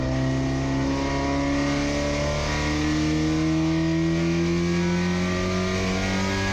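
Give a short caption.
Race car engine heard from inside the car at full load, its pitch climbing slowly for long stretches.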